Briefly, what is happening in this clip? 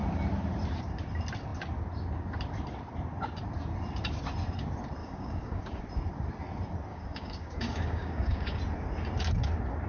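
Handling noises from measuring dried garlic and pouring it from a glass bowl through a funnel into a plastic bottle.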